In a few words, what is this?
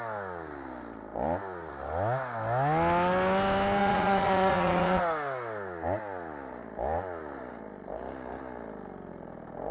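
chainsaw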